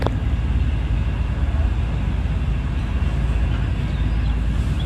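A houseboat's engine running steadily as the boat moves, a constant low drone. A single short click comes just after the start.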